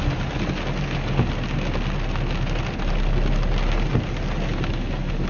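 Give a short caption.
Rain falling on a car's roof and windshield, heard from inside the cabin as a steady patter with scattered drop hits, over the low rumble of the car driving on a wet road.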